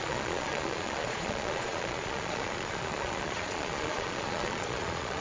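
River water running fast past rocks: a steady, even rush of flowing water.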